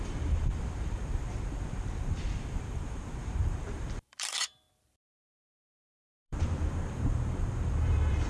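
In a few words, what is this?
camera shutter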